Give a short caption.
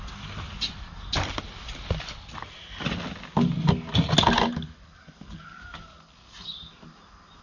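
Building-work clatter.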